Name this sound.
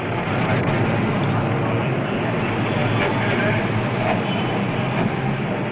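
traffic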